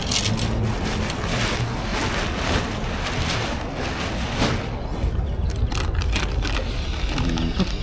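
A loaded bicycle ridden over rough ground, its bags and gear rattling and clicking over a low rumble.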